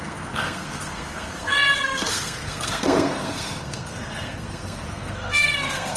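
Kitten meowing twice, once about two seconds in and again near the end. A single sharp knock about three seconds in.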